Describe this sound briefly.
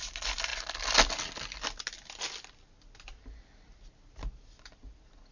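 A shiny foil trading-card pack wrapper being crinkled and torn open.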